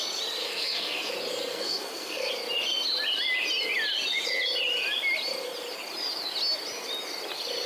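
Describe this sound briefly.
A chorus of many small birds chirping and whistling over a steady, high insect trill.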